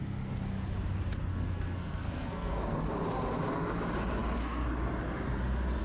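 Road traffic: a steady low engine hum from a motor vehicle, with broader road noise swelling around the middle as a vehicle passes.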